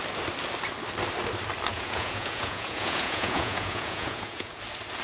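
Nylon fabric of a large pop-up tent rustling and crinkling as it is shaken out and pulled open by hand.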